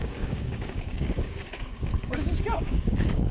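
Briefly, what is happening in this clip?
Wind rumbling on the camera microphone over a mountain bike rolling across sandstone slickrock, with scattered clicks and knocks from the bike and tyres over the rock.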